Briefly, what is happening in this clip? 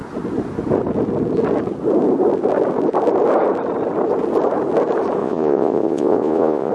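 Wind buffeting the camera's microphone.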